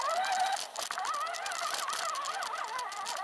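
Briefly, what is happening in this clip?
1:6 scale 4x4 RC truck driving over rough ground: its motor and drivetrain whine, rising and falling with the throttle, over a steady rattle.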